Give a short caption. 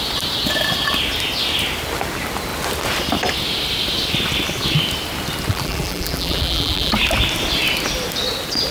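Small songbirds singing.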